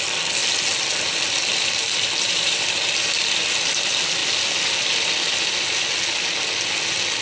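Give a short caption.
Potato samosa rolls deep-frying in hot oil in a frying pan.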